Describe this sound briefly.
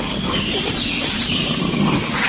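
Wolf pups giving short, faint, scattered vocal sounds, with a few sharp clicks between them.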